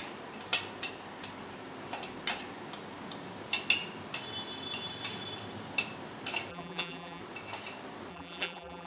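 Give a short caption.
A spoon clicking and scraping against the inside of a small plastic jar as thick chilli paste is scooped out.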